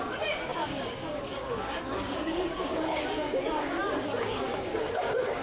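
Chatter of many people talking at once, with no single voice standing out.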